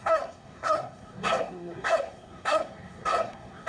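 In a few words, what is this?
dog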